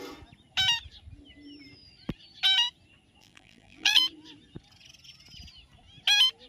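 Parakeets giving loud, harsh squawking calls, one about every second and a half, with faint thin whistles from other birds between.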